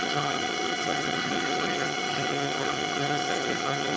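Steady background hum with several fixed tones, including a high whine, over an even hiss. Faint muffled talk runs underneath.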